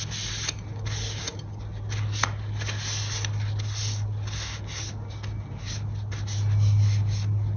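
Cloth rag rubbing along a steel knife blade in repeated, irregular wiping strokes, a dry swishing, as the freshly neutralized ferric chloride darkening is wiped down. A low steady hum runs underneath.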